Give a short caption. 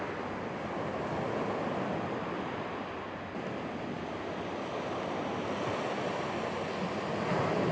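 Sea waves breaking and washing up a shingle beach.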